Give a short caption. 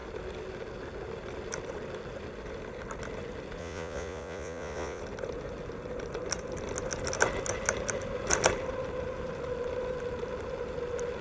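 Mountain bike riding along park paths, heard through a bike-mounted camera.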